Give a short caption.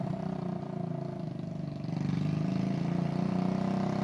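150cc shifter kart engine running and revving up and down as the kart pulls away and drives off, its pitch rising and falling with throttle and gear changes. The engine is running super lean, which the builder says makes it backfire a lot and lack power.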